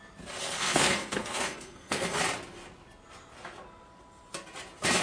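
A flat metal sheet and cook-kit pieces handled on a metal mesh table: a few bursts of scraping and sliding metal, with a sharp clink near the end.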